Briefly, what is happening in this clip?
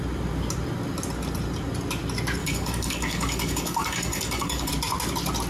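A wire whisk beating eggs in a glass bowl.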